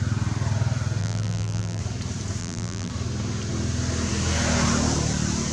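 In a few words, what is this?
vehicle engine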